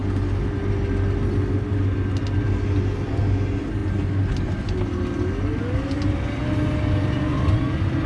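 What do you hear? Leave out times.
Tractor engine running steadily under load while ploughing, heard from inside the cab.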